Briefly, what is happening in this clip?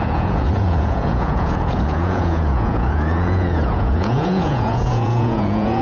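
Heavy, steady low rumble at the camera's microphone. A racing vehicle's engine is heard: its pitch wavers.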